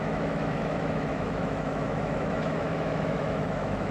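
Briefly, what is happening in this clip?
Diesel engines of JCB backhoe loaders running steadily as a front loader bucket pushes soil, a low even engine drone.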